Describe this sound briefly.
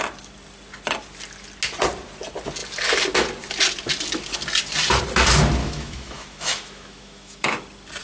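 Small parts being handled on a workbench: irregular clicks and clinks of small metal parts against a plastic parts box and the bench top, mixed with rustling of a shop rag and paper towels.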